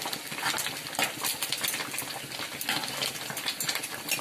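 A pot of soft rice, lentil and vegetable porridge bubbling on a gas flame, with irregular small pops and clicks.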